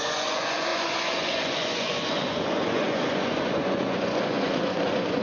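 Go-kart engine running hard at speed as the kart goes past and away, a steady high engine note that drifts slowly down in pitch.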